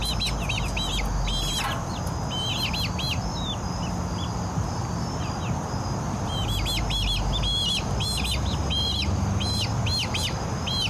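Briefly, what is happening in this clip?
Young chickens peeping.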